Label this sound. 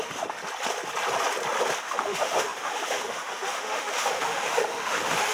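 water splashing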